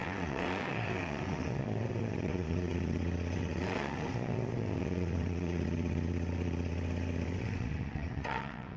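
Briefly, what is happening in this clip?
2009 Kawasaki Vulcan 900 Custom's V-twin running at idle through custom heat-wrapped exhaust, with a custom air intake and K&N filter.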